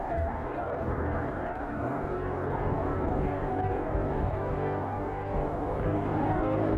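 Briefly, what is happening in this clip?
BMW R1150RT-P police motorcycle's flat-twin boxer engine, heard from the rider's seat, pulling away and revving up through the gears in four rising steps, each broken off by a shift.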